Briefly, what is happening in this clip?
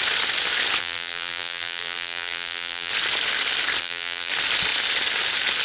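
Hot oil sizzling steadily in a wok as whole mantis shrimp deep-fry in it.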